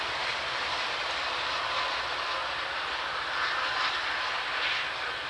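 Amtrak Piedmont passenger train, led by an F59 diesel locomotive, passing close by: a steady diesel engine drone with the rumble of wheels on the rails, starting to fade near the end.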